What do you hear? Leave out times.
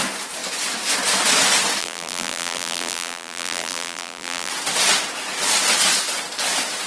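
Crumpled brown kraft paper rustling and crinkling in irregular bursts as kittens pounce on it and burrow through it.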